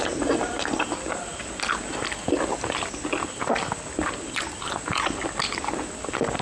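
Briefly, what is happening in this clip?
Close-miked chewing of a steamed chicken momo with red chutney: irregular sharp mouth clicks and smacks.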